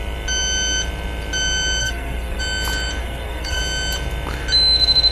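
Robinair LD7 refrigerant leak detector beeping in half-second tones about once a second. A little after four and a half seconds in it switches to a higher tone pulsing rapidly, about ten times a second: its alarm speeding up as the probe picks up an R-134a leak on the coil.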